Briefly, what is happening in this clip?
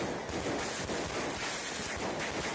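Consumer firework battery (multi-shot cake) firing a rapid, loud run of launches and overhead bursts, the bangs and crackling densely overlapping.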